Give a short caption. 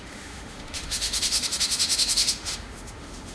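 An unglazed clay dish being sanded by hand to smooth off its sharp edges: dry, scratchy rubbing in about five strokes of differing length.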